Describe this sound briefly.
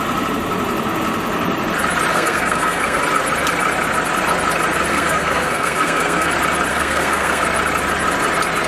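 Small backhoe loader's engine running steadily with a thin high whine.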